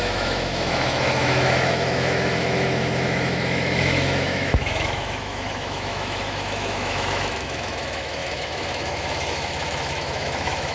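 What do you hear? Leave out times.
Eicher 485 tractor's three-cylinder diesel engine running under load as it hauls a loaded trolley over rough ground.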